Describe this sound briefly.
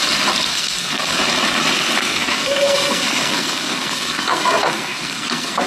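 Hamburger patty frying on a camp stove.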